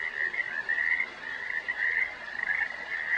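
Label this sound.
animal chorus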